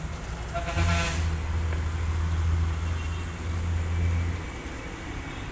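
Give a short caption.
Roadside traffic rumbling.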